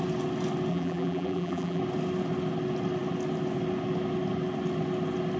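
Steady whirring hum of a running kitchen appliance, with one held tone and no change in pitch or level.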